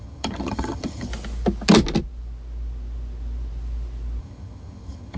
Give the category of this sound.
Sound effects > Vehicles